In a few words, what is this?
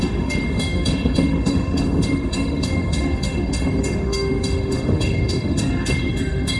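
freight train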